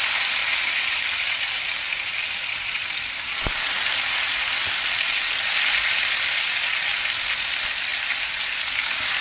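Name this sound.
frying chicken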